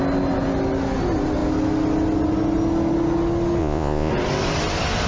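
Car engine running hard at highway speed, its note dipping briefly about half a second in and then climbing slowly as it accelerates. A rush of road and wind noise swells about three and a half seconds in.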